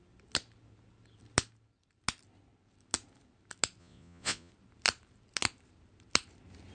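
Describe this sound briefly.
Pressure flaking a stone drill bit: a pressure flaker's tip pressed against the stone's edge, each flake popping off with a sharp click.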